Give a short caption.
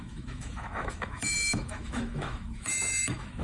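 Piezo buzzer driven by an Arduino beeping in short and longer bursts, about fifteen in all, as tactile push buttons on a breadboard are pressed, with light clicks of the buttons and handling between beeps.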